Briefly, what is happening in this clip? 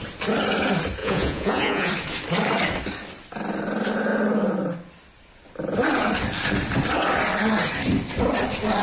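A Shih Tzu and a French bulldog growling at each other as they play-fight, in irregular bursts that run on almost without a break.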